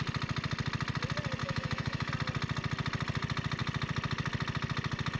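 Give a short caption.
Small engine-driven water pump running steadily with a rapid, even putter that does not change.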